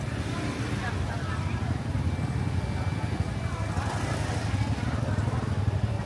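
Motor scooter engines running close by in a steady low rumble, with voices chattering in the background.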